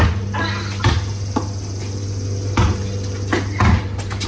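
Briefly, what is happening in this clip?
A basketball being dribbled.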